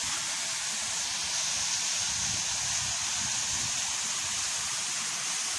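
Waterfall pouring down a rock face: a steady, even hiss of falling water.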